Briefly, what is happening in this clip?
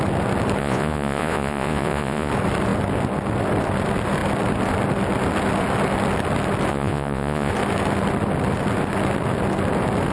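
Model airplane's motor and propeller running at a steady pitch in flight, heard from the plane's bare on-board camera, with heavy wind rush over the microphone.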